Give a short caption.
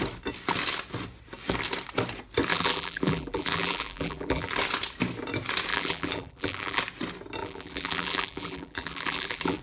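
Thick slime squeezed and kneaded by hand on a plate: a dense run of sticky crackles, squelches and small air-bubble pops.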